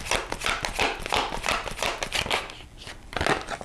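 A deck of tarot cards being shuffled by hand: a quick run of crisp card slaps, about five a second, that stops about two and a half seconds in, with one more slap near the end.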